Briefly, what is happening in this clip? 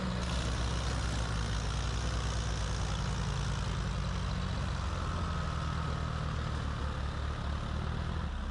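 Diesel tractor engines, a John Deere and a Mahindra Arjun, running hard under load as a trolley heaped with soil is pulled free of the mud.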